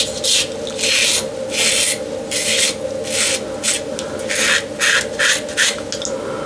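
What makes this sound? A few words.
safety razor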